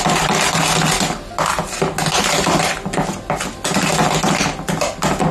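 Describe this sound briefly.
Plastic whisk beating flour into thick cake batter in a plastic dish, a rapid, irregular run of clicking and tapping strokes against the sides.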